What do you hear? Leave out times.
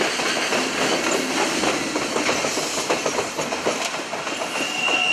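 A JR Freight container train rolls past.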